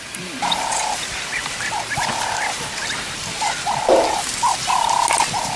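Background animal calls: a string of short, steady notes, all at one middle pitch, repeating irregularly. A brief rustling burst comes about four seconds in, and a couple of sharp clicks near the end.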